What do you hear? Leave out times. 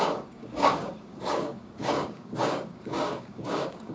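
Stanley Surform half-round blade shaving partly hardened body filler off a steel fender patch.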